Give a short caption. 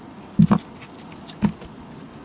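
Bar of soap cracking and breaking apart as a square razor blade is pressed into it: about seven sharp cracks with dull thuds, some in quick pairs, over a faint crackle of the blade scraping the soap.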